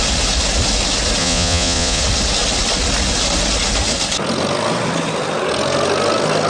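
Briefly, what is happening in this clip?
Tractor engine running across a few short clips. Through most of it a small red tractor runs half-submerged in a river, with water splashing around its wheels.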